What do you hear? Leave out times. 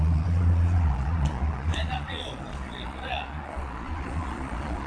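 Steady traffic rumble from a nearby road.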